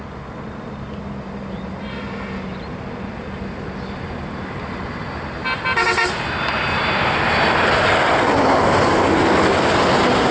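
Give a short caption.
Diesel-hauled express train running toward the microphone, its engine and track noise growing louder.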